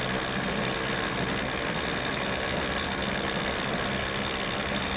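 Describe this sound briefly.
Bicycle-powered cotton candy machine spinning, a steady mechanical whirring hum.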